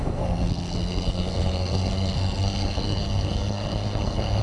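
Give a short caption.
Triumph TR6's straight-six engine pulling the car along.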